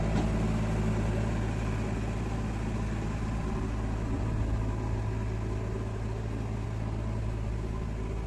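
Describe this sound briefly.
JCB 3DX backhoe loader's diesel engine running steadily.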